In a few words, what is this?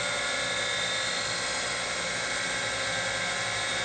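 surface grinder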